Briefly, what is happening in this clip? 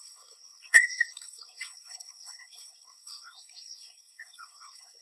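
Outdoor garden ambience: birds chirping over a steady high-pitched whine and a faint trickle of water.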